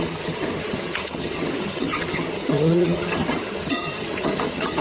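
Sun-dried sliced onions frying in hot oil in a metal kadhai: a steady sizzle, with a metal slotted spoon scraping and clinking against the pan several times as the onions are stirred.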